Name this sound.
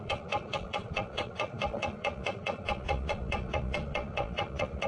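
fishing reel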